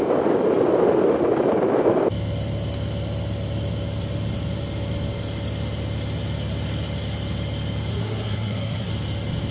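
A loud rushing noise, then after an abrupt cut about two seconds in, a steady low engine hum with a faint high whine.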